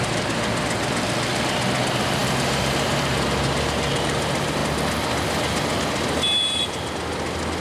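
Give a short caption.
Diesel locomotive hauling a passenger train slowly round curved track: a steady rumble of engine and wheels.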